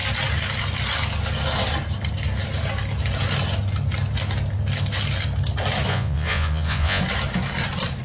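Frozen mixed vegetables being shaken out of a crinkling plastic packet into a bowl, a dense rattling clatter of small hard pieces.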